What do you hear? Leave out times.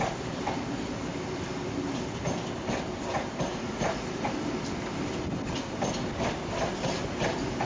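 Rake of Mark 3 passenger coaches rolling past at low speed as the train departs, the wheels clicking over rail joints and pointwork in irregular knocks over a steady rumble with a faint steady whine.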